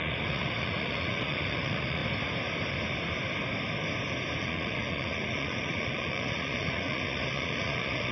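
Steady roar of a large river waterfall: an even rushing noise that does not change.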